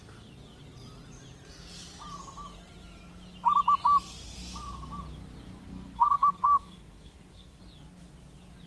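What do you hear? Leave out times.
Zebra dove cooing.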